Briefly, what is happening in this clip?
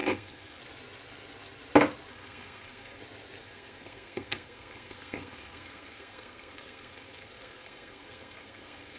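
A cooking utensil knocking and scraping against a stainless steel frying pan as yardlong beans and pork are stirred, in scattered clacks over a faint steady sizzle.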